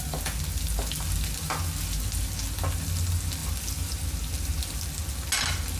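Chopped onions frying in oil in a kadai: a steady sizzle with a few faint crackles, and one sharp click about five and a half seconds in.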